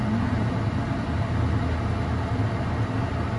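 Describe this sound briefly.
A steady low machine hum with a broad hiss behind it, even throughout.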